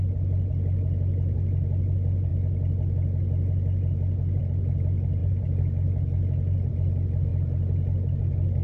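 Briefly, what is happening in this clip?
6th-gen Chevrolet Camaro V8 idling through a Flowmaster midpipe and Flowmaster 10 Series mufflers, heard at the quad tailpipes as a steady low drone.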